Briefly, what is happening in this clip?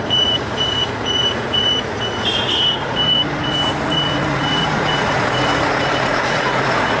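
Tatra 815-7 8x8 military truck moving slowly, its diesel engine running steadily.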